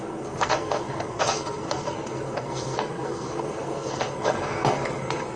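Scattered light clicks and taps of large plastic model-kit parts being handled and pressed together, with one sharper knock about four and a half seconds in, over a steady low hum.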